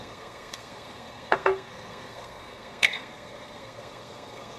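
Pasta sauce poured from a glass jar into a pan of ground beef and vegetables: a faint steady hiss, with two short clinks of the jar against the pan, about one and a half and three seconds in.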